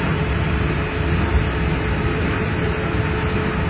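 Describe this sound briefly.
Interior running noise of an Okinawa Urban Monorail (Yui Rail) car in motion: a steady rumble with a faint whine.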